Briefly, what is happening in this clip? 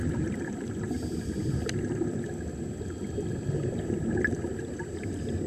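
Muffled underwater noise: a steady low rumble with gurgling water and air bubbles.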